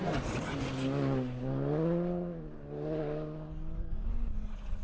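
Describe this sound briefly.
Rally car engine at high revs, its pitch dropping and climbing again as the car changes gear and slows for corners. Stretches of held, steady revs come in between.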